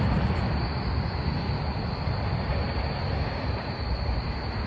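A steady, high insect trill over a low rumble.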